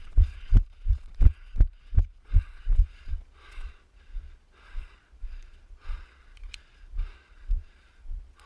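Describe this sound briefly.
Footsteps of a person running over grassy ground, picked up as heavy thuds through the camera they are wearing, each with a brushing rustle.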